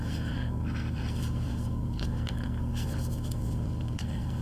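Felt-tip marker scratching faintly across paper, then two short, sharp clicks about a second and a half apart.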